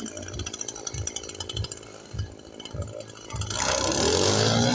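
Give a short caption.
Petrol brushcutter engine idling.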